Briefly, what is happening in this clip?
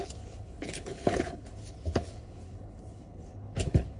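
Unboxing handling sounds: scattered taps, scrapes and rustles of packaging as gloved hands lift an iPad Pro tablet out of its box and turn it over.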